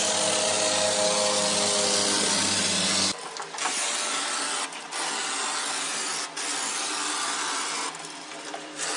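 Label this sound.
spray foam can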